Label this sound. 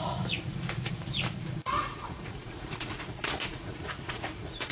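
rooster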